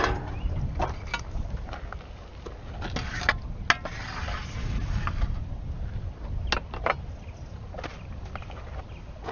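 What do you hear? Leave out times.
Roasted lamb shoulders being handled with metal tools in a wood-fired oven: scattered clinks and knocks of metal on a metal pan, with two longer stretches of scraping, sizzling noise.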